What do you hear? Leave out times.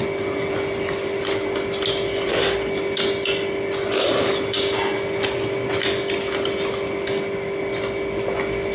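Eating by hand: scattered wet clicks and smacks of chewing and of fingers working rice, over a steady faint hum.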